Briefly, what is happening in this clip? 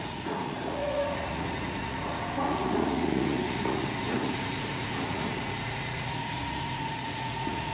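Heavy work-truck engines running steadily while the trucks' hydraulic grapple booms lift and swing a long rail string.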